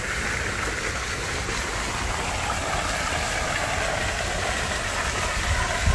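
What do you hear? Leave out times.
Steady rushing of a small stream of water flowing between rocks, with a low rumble underneath.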